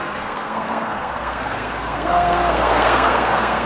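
A motor vehicle passing on the street: a low rumble builds about a second in and is loudest a little past the middle, with a brief whine over it, against steady outdoor street noise.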